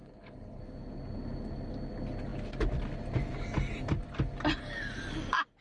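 Minivan cabin noise: a steady low rumble with a faint hum that swells over the first couple of seconds, with several light clicks and knocks from about halfway through. It cuts off abruptly near the end.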